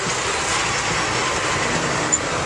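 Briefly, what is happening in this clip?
Engine of a 1969 M35A2 2½-ton army truck running steadily under load, heard from inside the cab while driving.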